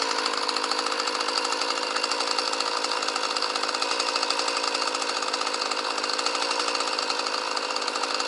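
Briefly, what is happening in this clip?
Two-stroke chainsaw idling steadily, not yet cutting.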